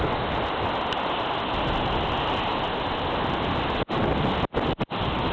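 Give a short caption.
Cikaso waterfall and the river below it: a loud, steady rushing roar of falling and running water.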